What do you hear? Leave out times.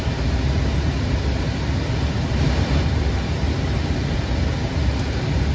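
Airbus A320 flight deck in flight on approach: a steady low rumble of airflow and engine noise.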